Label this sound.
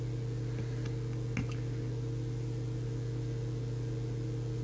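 trimming tool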